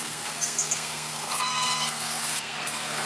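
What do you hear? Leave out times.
Compressed-air paint spray gun hissing as it sprays paint, in long stretches broken by short pauses, with a low steady hum underneath.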